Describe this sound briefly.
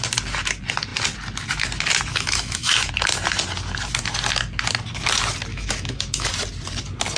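Packaging being handled and torn open.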